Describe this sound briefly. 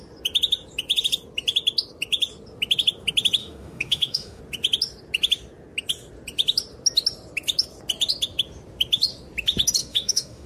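Female European goldfinch calling: rapid runs of short, high twittering notes, repeated almost without pause.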